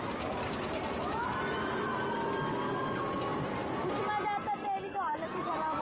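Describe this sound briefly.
Riders screaming and shouting on a fairground swing ride: several long, wavering screams over steady background noise.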